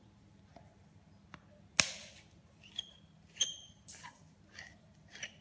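A sharp click about two seconds in, then a string of short high-pitched squeaks and clicks as the metal shower head is twisted on its threaded arm.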